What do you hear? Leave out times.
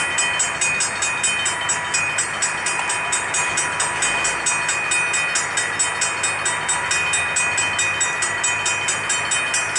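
Railroad grade-crossing warning bell ringing with rapid, evenly spaced strikes over the low rumble of an approaching train.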